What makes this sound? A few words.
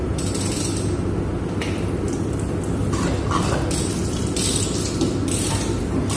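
hand tool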